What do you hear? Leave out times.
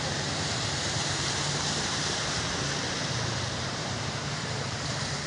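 Vehicles driving through a flooded road: a steady rush of water churned up by their tyres over a low engine hum, swelling as each vehicle passes.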